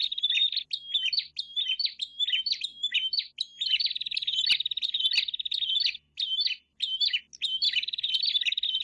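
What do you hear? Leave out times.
Noisy commotion of small songbirds, prenjak (prinias) among them.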